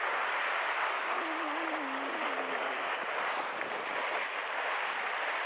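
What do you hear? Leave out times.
Rough sea surf surging and breaking against shore rocks, a steady rushing wash that never lets up.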